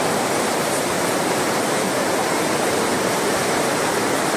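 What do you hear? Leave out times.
Heavy tropical rain pouring down in a steady, loud, unbroken hiss.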